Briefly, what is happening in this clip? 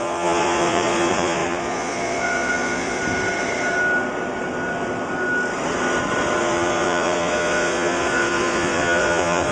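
Steady drone of running machinery.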